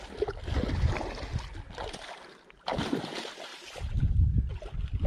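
Hooked muskie thrashing and splashing at the surface in shallow water over rocks, with a sudden louder splash about two and a half seconds in. Low thumping rumble follows near the end.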